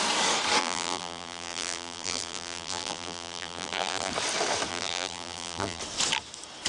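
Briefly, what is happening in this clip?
Hands scooping and packing a wet, sand-like mixture onto a model volcano cone: irregular crunching and scraping.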